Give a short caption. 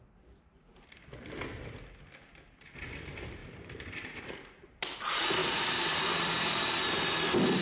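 Chainsaw cutting into a boat's wooden transom core.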